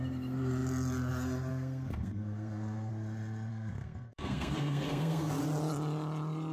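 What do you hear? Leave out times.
Rally car engines at full throttle: the engine note climbs and drops back in steps at gear changes.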